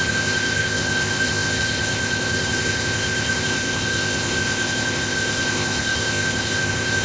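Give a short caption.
Steady electrical mains hum with hiss and a thin, high steady whine.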